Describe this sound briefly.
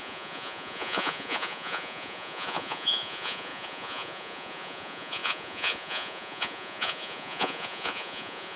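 Small scissors snipping through a stiff index card: scattered short, crisp snips.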